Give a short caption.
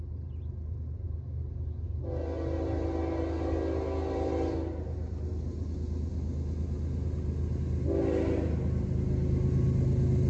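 CSX freight diesel locomotive approaching and growing steadily louder, its engine rumbling low beneath a multi-tone air horn chord: one long blast, a short blast.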